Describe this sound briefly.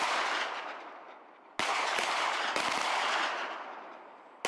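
M17 9 mm pistols fired on an outdoor range.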